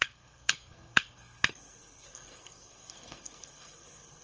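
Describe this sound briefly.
Sharp knocks: a few irregular ones.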